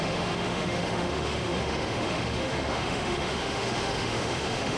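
Steady low rumble and hiss of an underground MTR station platform behind closed platform screen doors, with the low end swelling and easing slightly. No train is at the platform.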